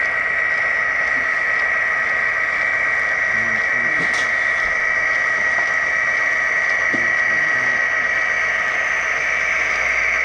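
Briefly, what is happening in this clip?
Walthers HO-scale EMD SD60 model locomotive's onboard sound decoder playing a diesel locomotive running, heard as a steady high whine over a low hum through its small speaker.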